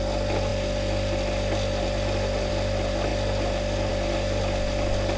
Sasino, summerhouse at Malinowa Road, kitchen - appliances
kitchen appliances in operation - fridge compressor, coffee machine, inductive stove (sony d50)
Poland, May 2016